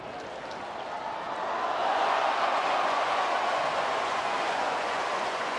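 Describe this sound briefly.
Tennis rally on a clay court.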